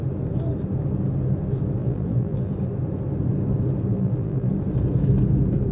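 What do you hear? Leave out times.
Suzuki car driving, heard from inside the cabin: a steady low hum of engine and road noise.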